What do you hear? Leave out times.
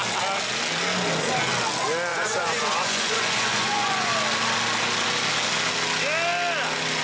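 Several unmuffled demolition-derby car engines running and revving in a dirt arena.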